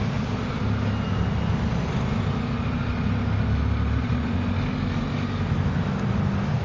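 A city transit bus pulls away and turns a corner close by: a steady low engine rumble with tyre hiss on the wet road. A faint whine rises in pitch as it picks up speed.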